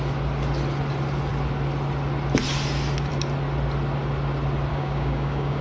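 Steady low mechanical hum of room machinery with a constant hiss, and a short scuffing noise about two and a half seconds in.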